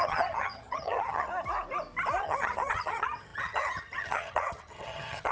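Kombai dog barking rapidly and repeatedly, about three barks a second, with teeth bared.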